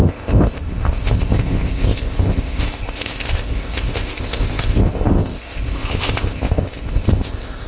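Mountain bike riding fast over a rough dirt singletrack: heavy wind rumble on the camera's microphone, with irregular rattling and clattering from the bike over the bumpy ground.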